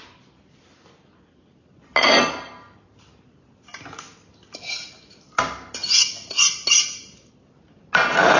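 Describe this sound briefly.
Plates being handled and set down on a table, and a metal fork clinking and scraping against a plate, in separate short clatters with pauses between them.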